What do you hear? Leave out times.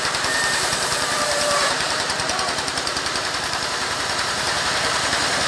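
Vertical band sawmill running steadily with a loud, dense machine drone from its drive and blade while timber is cut into planks and beams.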